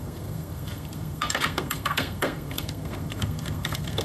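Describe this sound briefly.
Small screwdriver and little screws clicking and rattling against a laptop's metal hinge brackets and plastic case as the hinge screws are backed out. The clicks are scattered.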